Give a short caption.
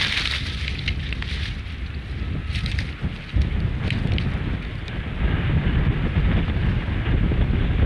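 Steady low wind rumble on a nest-camera microphone.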